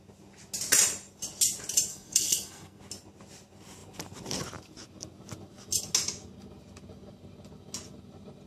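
Metal tongs clanking against a stainless steel pot in a series of short, sharp knocks, loudest between about a half and two and a half seconds in, with a few more later.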